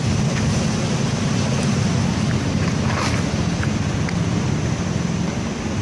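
Steady outdoor background noise: a thin, even, high-pitched drone over a low rumble, with a few faint clicks scattered through it.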